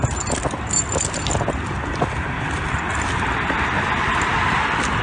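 A dog's collar and leash hardware jingling with light footsteps on a concrete sidewalk, then the noise of a passing car that swells and fades over a few seconds.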